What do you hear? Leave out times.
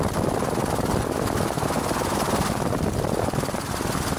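Helicopter in flight: steady rotor and engine noise heard from aboard.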